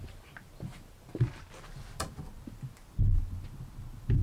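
Irregular dull, heavy thumps: one about one and a half seconds in, the loudest just after three seconds and another near the end, with a single sharp click a little after two seconds.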